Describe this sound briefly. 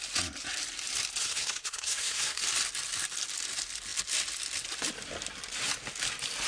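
Clear plastic bag crinkling and rustling as it is handled.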